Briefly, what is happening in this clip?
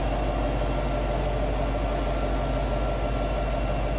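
EMD SD70ACE diesel-electric locomotive's 16-cylinder two-stroke 710 engine running steadily at high idle while the locomotive stands still.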